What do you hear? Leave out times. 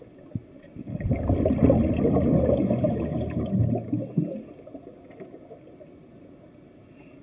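Scuba diver's exhaled bubbles pouring from the regulator underwater.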